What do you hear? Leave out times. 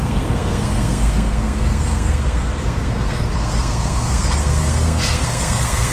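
Semi-truck's diesel engine running steadily at low speed, heard from inside the cab.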